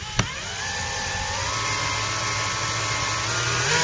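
Cordless drill/driver driving a small screw into the boat's floor: a click about half a second in, then the motor's steady whine, its pitch climbing slightly over the first second or so.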